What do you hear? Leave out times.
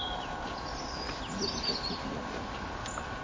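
Small birds chirping in several short twittering phrases, over a faint steady rumble of a steam train running away into the distance.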